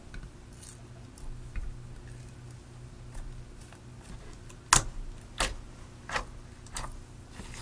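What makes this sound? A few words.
slime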